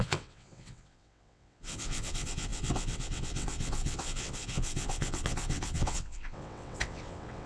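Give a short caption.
Hand sanding of a bare diecast metal car body.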